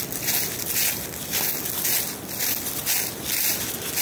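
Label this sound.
footsteps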